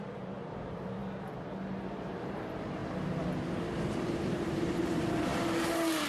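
Sports racing cars running at speed on the track, engines at high revs, with one car growing louder as it approaches and passing close near the end, its engine pitch dropping sharply as it goes by.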